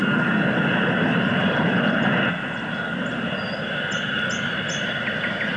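Jet noise from a low-passing Ilyushin Il-76 four-engine transport: a steady rush with a high engine whine. The level drops suddenly about two and a half seconds in.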